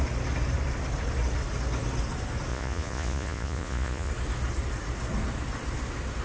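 Engine of a narrow-gauge passenger railcar running as it rolls slowly past: a steady low rumble.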